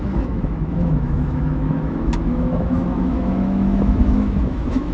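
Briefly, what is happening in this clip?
2002 Acura RSX's four-cylinder engine heard from inside the cabin at track pace, its pitch climbing and falling several times as the car accelerates and slows, over a steady low rumble.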